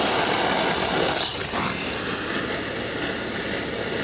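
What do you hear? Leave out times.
Butane gas torch on a canister hissing as its flame lights fire starter among charcoal.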